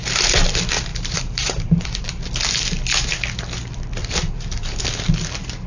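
Foil wrapper of a trading-card pack being torn open and crumpled in the hands: an irregular run of sharp crinkles and crackles.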